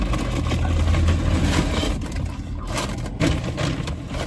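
Close crunching and rustling while eating: chewing a crispy fried chicken burger and handling its paper packaging, as a dense crackle with a few sharper clicks.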